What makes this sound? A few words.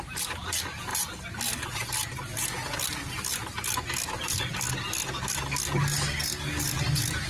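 pouring oil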